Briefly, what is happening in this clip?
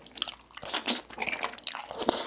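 Close-up eating sounds: wet, sticky chewing of chewy Chinese glass noodles and rice cakes in spicy tteokbokki sauce.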